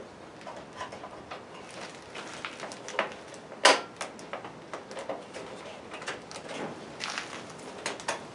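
LED tubes being fitted into the sockets of an old fluorescent shop-light fixture: light clicks and knocks of the tube ends sliding in and being turned, with a sharp click about three and a half seconds in and a few more clicks near the end.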